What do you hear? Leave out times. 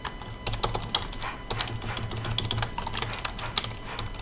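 Typing on a computer keyboard: an irregular run of key clicks, some in quick clusters.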